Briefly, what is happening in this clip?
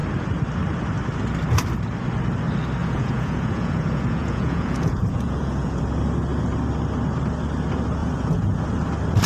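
Car cabin noise while driving: steady engine and road rumble, heard from inside the car.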